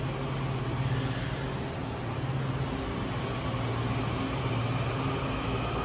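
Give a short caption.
Washington Metro train pulling out of an underground station: a steady low hum.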